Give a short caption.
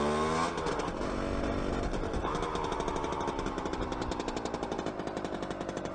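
Small two-stroke motorcycle engine, a Jawa Pionýr-type 50 cc, revving up through the gears while riding.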